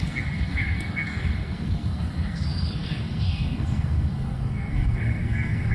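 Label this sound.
bird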